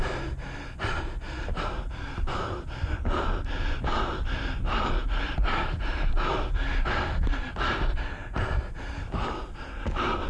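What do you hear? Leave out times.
Hard, rapid panting of a runner climbing steep stairs at speed.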